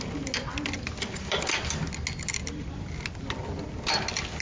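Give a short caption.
Needle-nose pliers and wire leads clicking and rattling against the metal spade terminals of an air-conditioner contactor as the leads are pulled off.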